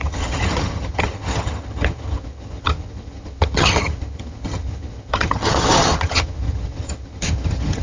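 Handling noise from the small wooden sign base and acrylic panel being touched and moved: scattered light clicks and short rustles. A sharper knock about three and a half seconds in and a longer scraping rustle around five and a half seconds in are the loudest sounds.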